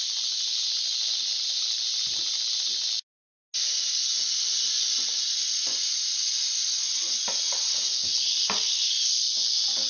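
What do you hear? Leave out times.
Rattlesnake rattling its tail without pause, a steady high-pitched buzz.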